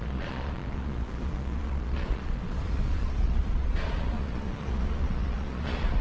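Roadside traffic noise: a steady low rumble of road vehicles, a bus among them, passing close by, with short hissing swells roughly every two seconds.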